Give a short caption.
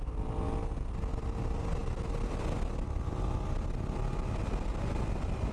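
Yamaha MT-07's parallel-twin engine running through a Zard full exhaust system while riding at speed.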